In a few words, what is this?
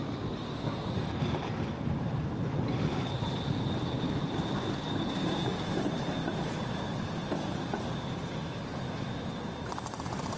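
tram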